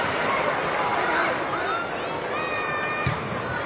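Football match ambience from pitch level: a steady wash of background stadium noise with a distant voice calling out in the middle, and a single dull thud a little after three seconds.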